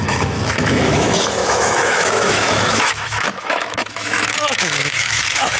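Skateboard wheels rolling over wet concrete, then sharp clacks and a crash about three seconds in as a heelflip fails and the board and rider hit the ground.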